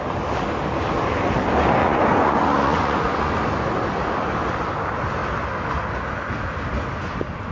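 A car passes on a snow-covered road, its tyre and engine noise swelling about one and a half seconds in and then fading as it drives away, over the steady low rumble of a freight train of log wagons rolling by. The sound cuts off suddenly near the end.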